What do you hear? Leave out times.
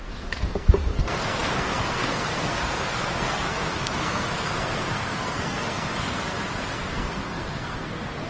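Footsteps on a forest trail while a small bird gives four short falling chirps.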